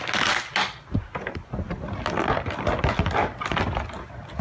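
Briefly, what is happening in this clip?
Toy packaging of an action-figure two-pack being torn and pulled open by hand: irregular crinkling, cracking and clicking of plastic and cardboard.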